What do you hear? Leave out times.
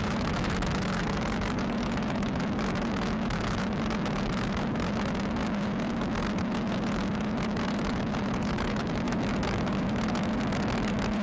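Wind and road rumble on a bicycle-mounted action camera's microphone while riding a road bike at speed: a loud steady rush with a low drone underneath.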